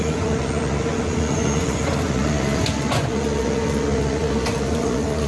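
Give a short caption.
John Deere 1270G harvester running steadily, its diesel engine under a constant hydraulic whine while the boom moves the H425 harvester head. A few sharp knocks cut through.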